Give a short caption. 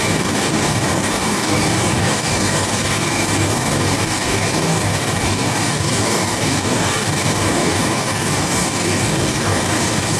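Codimag Viva 340 label printing press running, a steady machine noise with faint steady whines as the printed label web feeds through its rollers.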